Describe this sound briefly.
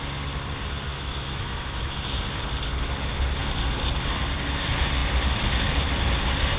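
A 150 cc single-cylinder scooter engine running under way.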